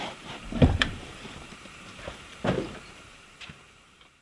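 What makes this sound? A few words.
thumps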